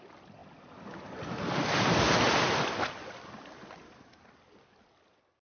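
Surf washing on a beach: one swell of wave noise that builds for about two seconds, peaks, then fades away about four and a half seconds in.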